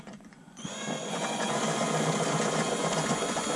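Cordless drill loosening a bolt on an outboard motor's lower unit, with a few light clicks and then the motor running steadily from about a second in. It cuts off abruptly near the end.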